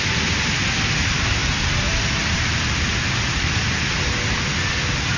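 Steady rushing of the Kuang Si Waterfalls' cascades, an even, unbroken water noise.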